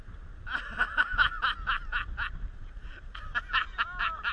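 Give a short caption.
Geese honking in fast runs of calls, two bursts of calling over a low wind rumble on the microphone.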